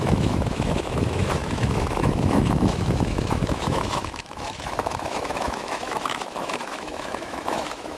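Ice skates striking and scraping over natural ice in a rhythm of skating strokes. A heavy low rumble underneath drops away about three and a half seconds in.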